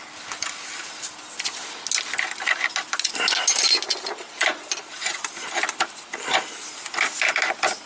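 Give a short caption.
Metal fasteners clinking and rattling in the hands as a bolt and its lock washer are worked into the engine's dogbone mount.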